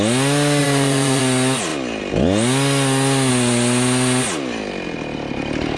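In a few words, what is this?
chainsaw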